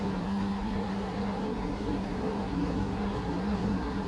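Steady mechanical hum from running machinery, a constant drone with several fixed tones and no change in pitch or level.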